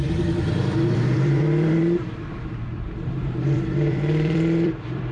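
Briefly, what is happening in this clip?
1969 Chevrolet Nova SS's 350 small-block V8 revving and accelerating away, its pitch climbing and falling again and again through the gears.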